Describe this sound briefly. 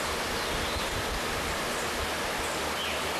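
Steady rush of stream water flowing over stones.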